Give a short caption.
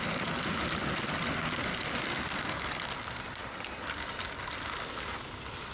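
H0-scale model train, a diesel locomotive hauling freight wagons, running past on the track: a motor and wheel rumble with many small clicks from the wheels on the rail.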